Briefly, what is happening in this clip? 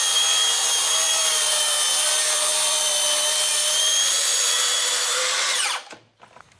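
Makita DSP601 18Vx2 (36 V) brushless plunge track saw running and cutting wood along its guide rail: a steady high whine.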